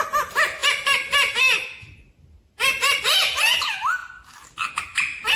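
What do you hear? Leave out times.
Ring-necked parakeet chattering in quick runs of short, high, pitched calls that rise and fall, in three bouts broken by brief pauses.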